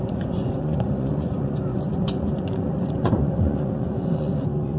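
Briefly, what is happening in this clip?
Airliner cabin drone heard from a window seat: the steady hum and rush of the engines and air system, with a held mid-pitched tone, as the plane nears takeoff. A few light clicks come through now and then.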